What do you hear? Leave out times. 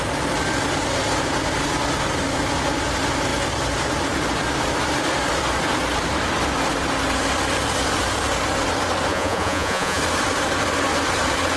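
Caterpillar 6015B hydraulic mining excavator's diesel engine running steadily under heavy working load as it loads dump trucks: a loud, unbroken machine sound with no let-up.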